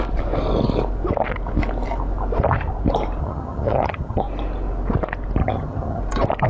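Close-miked wet sucking and slurping at soft jelly, with many irregular squishes, smacks and small pops.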